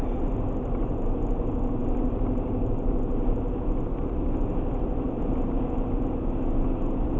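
Steady road and engine noise inside a car's cabin while driving at highway speed, with a constant low hum through it. Two light knocks come near the end.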